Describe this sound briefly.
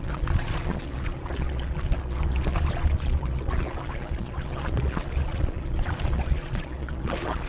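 Choppy sea water lapping and splashing irregularly around the hull of a paddled inflatable kayak.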